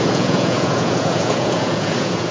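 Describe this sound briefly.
Steady background noise: an even hiss with no distinct sound standing out.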